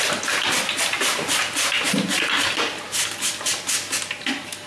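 Trigger spray bottle squirting water onto a drill's foam sanding pad in many quick squirts, several a second, wetting the pad for wet sanding. A louder knock comes near the end.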